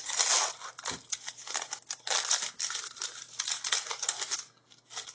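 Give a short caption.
Foil wrapper of a Pokémon trading card booster pack being torn open by hand.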